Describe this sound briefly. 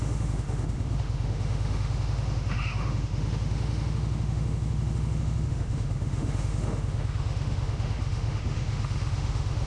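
A motor vehicle's engine running steadily under way, with a loud, even low rumble.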